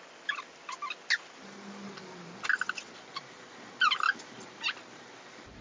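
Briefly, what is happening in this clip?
A large cat being held on its back and pilled with a worming tablet: scattered short clicks and small squeaky chirps as he squirms.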